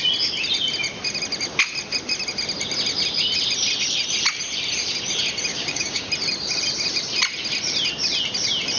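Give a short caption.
Great spotted woodpecker nestlings begging from inside the nest hole: a continuous, high-pitched chatter of rapid calls that never pauses.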